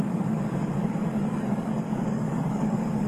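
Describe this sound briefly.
Steady drone of the Cessna P210 Silver Eagle's Rolls-Royce 250 turboprop engine and propeller in flight, heard from inside the cockpit.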